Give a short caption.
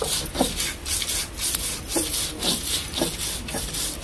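Stone roller rubbed back and forth over a flat grinding stone (ammikkallu), wet-grinding grated coconut with cumin and peppercorns into a paste: a run of rough scraping strokes.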